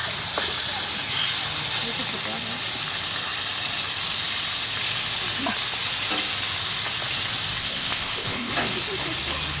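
Beef steaks sizzling steadily on a hot flat-top griddle and in an oiled frying pan, with a few faint clicks now and then.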